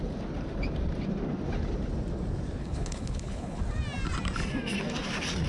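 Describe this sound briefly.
A flock of feral pigeons close around.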